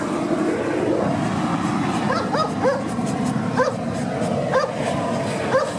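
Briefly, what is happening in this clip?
Steady roar of a gas torch burning as the pig carcass is singed.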